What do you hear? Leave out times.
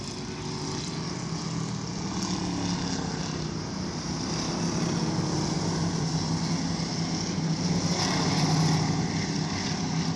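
Dirt-track race cars running laps on a clay oval.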